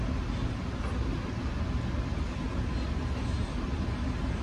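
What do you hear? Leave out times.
Steady low background rumble with no distinct events.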